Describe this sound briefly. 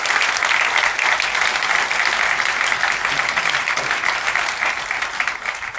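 Audience applauding steadily.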